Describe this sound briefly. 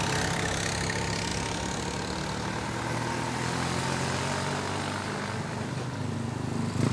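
Street traffic with engines running throughout.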